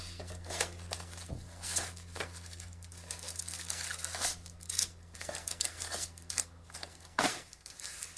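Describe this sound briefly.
Trading card pack wrappers being torn open and crinkled by hand, in a string of irregular crackling rips and rustles.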